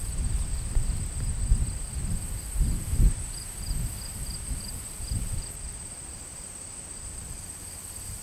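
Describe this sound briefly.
Insects calling steadily, a high continuous buzz over a lower, rapidly pulsing trill.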